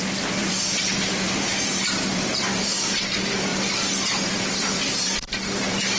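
Automatic broomstick processing machine running as it machines wooden broomsticks: a loud, steady noise with a constant low hum, and one sharp knock about five seconds in.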